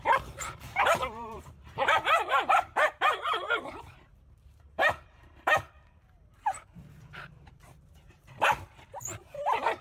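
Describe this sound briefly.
Samoyed dogs barking repeatedly in short, sharp barks.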